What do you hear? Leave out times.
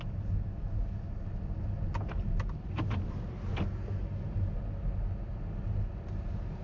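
Car driving on wet pavement, heard from inside the cabin.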